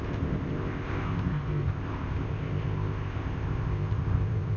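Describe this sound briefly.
1995 Volkswagen Golf GTI Mk3's 2.8-litre 12-valve VR6 engine, fitted with a custom intake and, the owner believes, a deleted exhaust resonator, heard from inside the cabin while driving.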